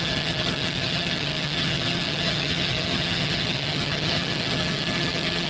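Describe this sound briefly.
Helicopter cabin noise in steady flight: a loud, even drone with two steady whining tones over it, heard from inside the cabin.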